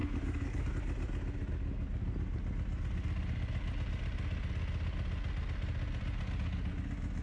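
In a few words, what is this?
motorcycle engine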